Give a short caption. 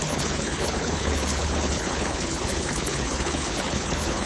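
Steady noise of heavy rain and floodwater running across a street, with a low rumble underneath.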